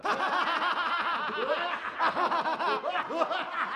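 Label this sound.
laughter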